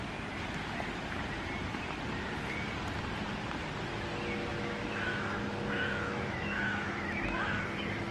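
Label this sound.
engine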